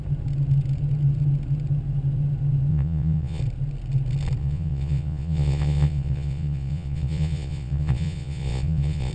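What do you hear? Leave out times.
Car driving at highway speed, heard from inside the cabin: a steady low drone of engine and tyre noise.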